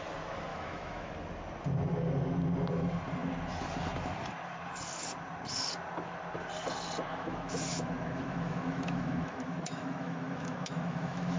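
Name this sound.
machine hum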